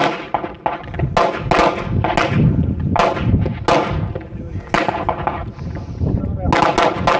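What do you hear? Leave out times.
Gunfire from several shooters firing at once: sharp shots at irregular spacing, often two or three in quick succession, each with a ringing tail.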